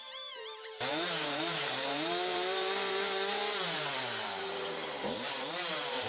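Petrol chainsaw cutting into a log, cutting in abruptly about half a second in; its engine pitch rises and dips repeatedly as the chain bites into the wood.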